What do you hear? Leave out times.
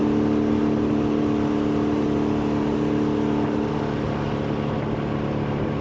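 Boat engine running steadily while the boat is under way.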